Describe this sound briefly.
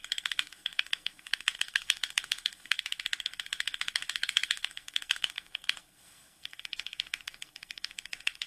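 Keys of a Ginkgo65 gasket-mounted mechanical keyboard being typed on: polycarbonate plate with plate and case foam, broken-in Novelkey Cream linear switches and GMK ABS keycaps. Fast typing in bursts with short pauses between them.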